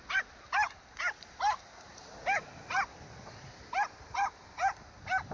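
A small terrier yipping at a freshly landed fish: about eleven short, high-pitched yips in quick runs of two to five, with brief pauses between runs.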